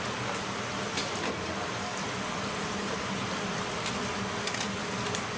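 Battered chicken frying in a large vat of hot oil: a steady, dense sizzle with scattered pops and crackles, over a low steady hum.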